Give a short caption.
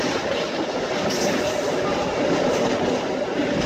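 Electric suburban train running at speed, heard from an open window: steady wind and wheel noise with clicking over rail joints and a steady hum.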